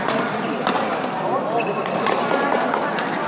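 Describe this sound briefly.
Badminton rally.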